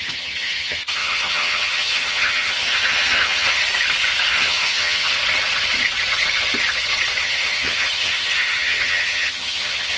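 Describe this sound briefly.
Whole fish frying in hot oil in a wok, a steady sizzle.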